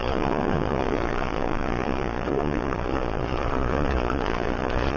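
Steady wind noise on the microphone over the sea washing against the rocks.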